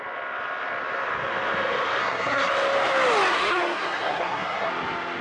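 A car engine passing by: it swells to its loudest about two and a half seconds in, drops in pitch as it goes past, then fades away.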